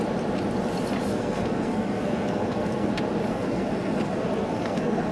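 Steady hum of a car's running engine or climate blower, heard inside the cabin, with a few faint small ticks over it.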